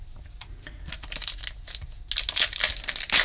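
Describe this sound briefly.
A Panini Hoops basketball trading-card pack being torn open by hand. A few faint card clicks come first.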